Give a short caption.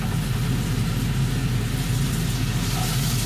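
Food sizzling in a frying pan, a steady hiss over a constant low hum.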